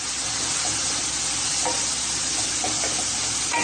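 Shredded cabbage and capsicum with spice masala sizzling steadily in hot oil in a nonstick kadai as a spatula stirs them, with a few light clicks of the spatula against the pan. A brief squeak comes near the end.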